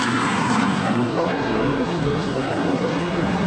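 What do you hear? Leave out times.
Mercedes-AMG GT3 race cars' naturally aspirated V8 engines passing at racing speed over several passes. The engine note climbs through upshifts and drops in runs of downshifts.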